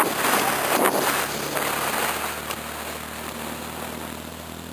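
Wind buffeting the microphone, dying down after about two seconds as a steady low engine drone from the parasail tow boat comes up underneath.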